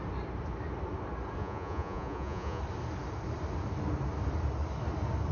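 MTR M-train subway car running through a tunnel, heard from inside the car: a loud, steady rumble of wheels on rail, growing a little louder and hissier about three and a half seconds in.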